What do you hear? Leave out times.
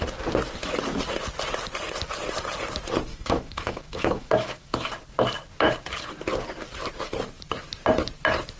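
A mixing spoon creaming butter, sugar and eggs by hand in a bowl.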